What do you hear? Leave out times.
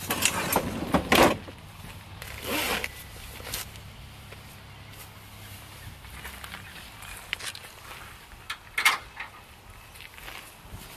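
Aluminium tent poles and stuff sacks handled on a pickup truck's tailgate.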